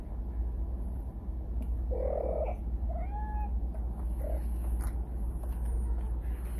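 A domestic cat giving a few short meows in the middle of the stretch, over a steady low hum.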